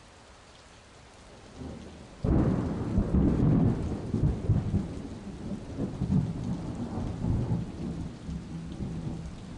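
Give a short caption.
Heavy thunderstorm.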